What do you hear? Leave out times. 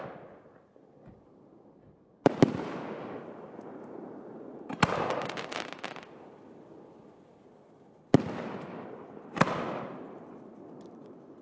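Aerial firework shells bursting one after another: about a dozen sharp bangs, some in quick pairs, each trailing off in a long rolling echo.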